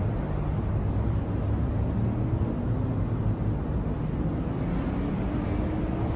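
Outdoor location sound: a steady low rumble of wind on the microphone, with a faint tone slowly rising in pitch through the second half.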